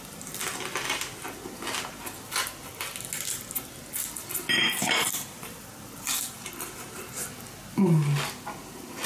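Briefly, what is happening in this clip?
Close-up eating sounds of someone chewing a fresh rice-paper spring roll filled with steamed fish and herbs. Wet mouth clicks and smacks are scattered throughout.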